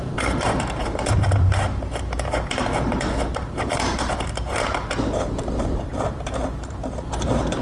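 Scattered light clicks and taps of a chrome headlight housing and its mounting hardware being handled and fitted onto its bracket, with a soft low bump about one and a half seconds in.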